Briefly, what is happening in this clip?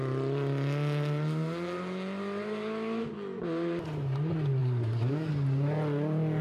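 Rally car engines run hard on a tarmac stage. The engine note climbs under acceleration, drops sharply at each gear change, and falls away on braking, over and over as the cars take the hairpins.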